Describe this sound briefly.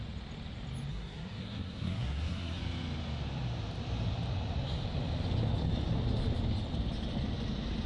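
Street traffic.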